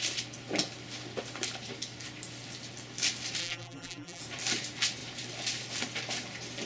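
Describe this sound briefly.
Thin Bible pages being leafed through and turned by hand.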